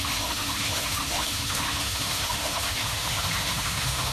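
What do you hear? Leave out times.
Bubbling water fountain: a steady trickling and splashing of falling water, with a faint steady low hum underneath.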